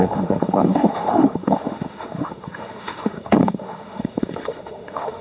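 Footsteps wading and pushing through mangrove branches and shallow water, with a single sharp crack about three and a half seconds in.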